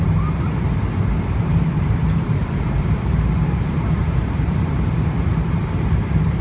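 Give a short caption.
Steady airliner cabin noise at cruise altitude: an even, constant roar of engines and airflow with a steady low hum running through it.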